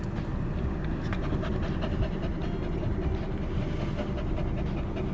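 Small Shih Tzu–toy poodle cross panting at close range, over the low rumble of the car it is riding in.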